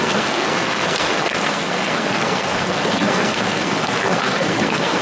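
Steady rush of the Kenai River's flowing water, with a couple of faint clicks about a second in.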